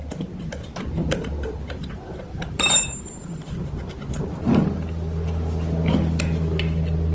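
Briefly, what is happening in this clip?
A metal wrench clinks and scrapes on the bolts and cast end cover of a rusty electric motor as it is taken apart. There are many small metal clicks and knocks.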